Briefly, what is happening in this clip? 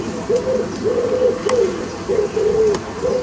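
A pigeon cooing in repeated low phrases through most of the stretch, with two sharp clicks.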